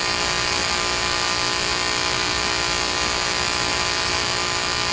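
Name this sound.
mains hum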